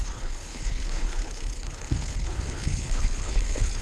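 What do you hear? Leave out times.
Mountain bike riding down a dirt forest trail: tyres rumbling over the ground, with sharp rattles and knocks from the bike over bumps.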